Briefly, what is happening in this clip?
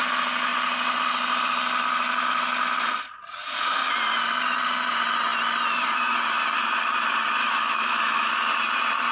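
Small electric gear motors of a 1/35-scale RC Maus model tank whirring steadily as it drives and turns on its tracks.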